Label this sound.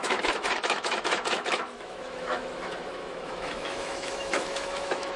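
excavator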